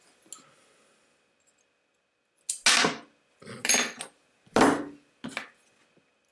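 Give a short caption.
Metal hand tools and small acrylic parts knocking and clinking against the vise and wooden workbench as they are handled and set down: about a dozen separate sharp knocks.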